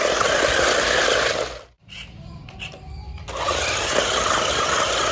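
Small electric motors of a six-wheeled toy RC stunt car running with a steady whir as its wheels spin on concrete, cutting out for about a second and a half near the middle before starting up again.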